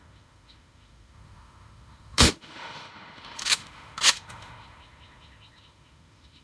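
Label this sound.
shotgun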